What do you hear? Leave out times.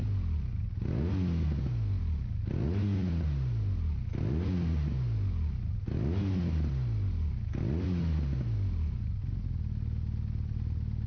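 BMW R1200RT horizontally opposed twin-cylinder (boxer) engine breathing through its factory Akrapovic silencer, free-revved at standstill.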